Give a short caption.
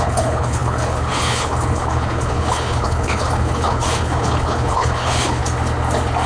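Scattered small clicks and taps from a dog moving about and mouthing a toy on a hard floor.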